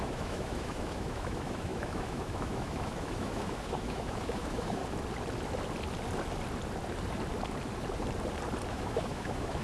São Miguel-Azores-Portugal, Caldeira Velha, Fumarola-natural boilling water